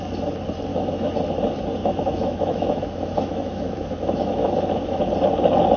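Steam-hauled train of coaches working away along the line: a steady rumble of locomotive and carriages that grows gradually louder, heard through a webcam microphone.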